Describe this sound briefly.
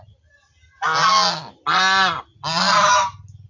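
Several white domestic geese honking repeatedly, loud calls one after another.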